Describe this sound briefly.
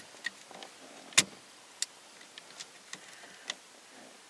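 Scattered clicks, taps and rubbing of hands working parts back into a 1991 Ford F-150's steering column under the dash; a few sharper clicks stand out.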